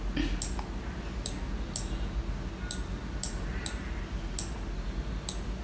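Computer mouse clicking about nine times at uneven intervals, roughly one or two clicks a second, over a faint steady low hum.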